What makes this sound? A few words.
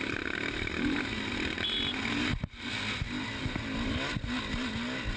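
motorcycle engine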